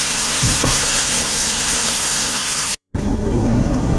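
Chopped tomatoes, cilantro and garlic sizzling steadily in hot oil in a nonstick pan, with one light click about a second in. The sound cuts out for a moment near the end, then the sizzling comes back quieter under a steady hum.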